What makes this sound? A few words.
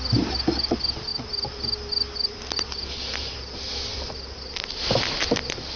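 cricket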